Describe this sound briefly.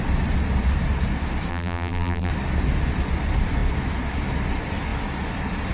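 Thunderstorm.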